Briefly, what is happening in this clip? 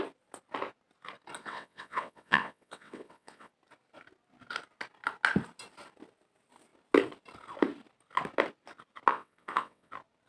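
Pieces of clay being bitten and chewed right at a lapel microphone: a dense run of sharp, irregular crunches.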